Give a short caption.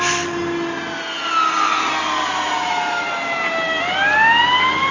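Fire trucks' sirens wailing, several rising and falling glides overlapping as the ladder truck and engine approach.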